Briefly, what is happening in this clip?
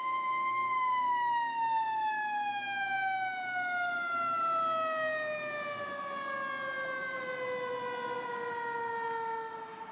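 Road traffic noise.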